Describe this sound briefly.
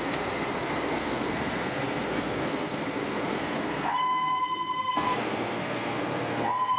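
Asahi AP-128L automatic die-cutting press running: a continuous mechanical clatter and rumble from the press and its suction sheet feeder.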